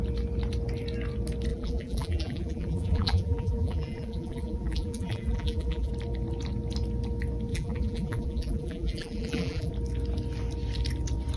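A litter of kittens eating from a shared plate: faint, rapid, irregular chewing clicks, with a steady faint hum underneath.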